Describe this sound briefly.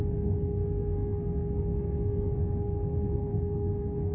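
Airbus A319 cabin noise from over the wing on approach: a steady rush of airflow under the hum of the CFM56 engines.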